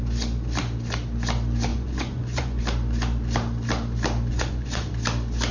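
A tarot deck being shuffled by hand: a steady run of quick, crisp card slaps, about five a second, with a low steady hum underneath.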